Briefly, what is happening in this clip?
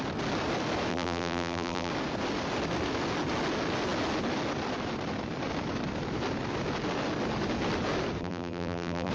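Steady rush of wind buffeting the microphone on a moving 50cc moped, with the moped's engine running beneath it.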